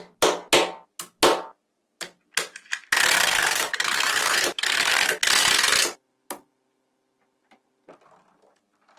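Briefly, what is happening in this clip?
Small magnetic balls clicking and snapping together as rows are pressed onto a slab of balls, in sharp separate clicks that come thick and fast in places.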